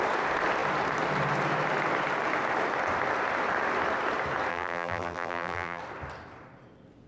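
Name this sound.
applause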